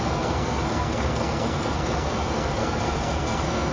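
Loud, steady din of a running cruise-ship main diesel engine heard up close in the engine room, with a fast low pulsing throb under the general machinery noise.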